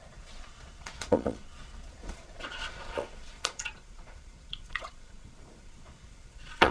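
Wet squelching of raw lungs being handled, a handful of separate squishes with drips of liquid.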